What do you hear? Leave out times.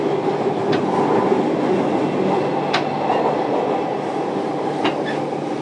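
Interior running noise of a JR Kyushu 305 series electric train, heard in motor car MoHa 305-101, which has Toshiba permanent-magnet synchronous traction motors: a steady rumble of wheels on rail with a few sharp clicks.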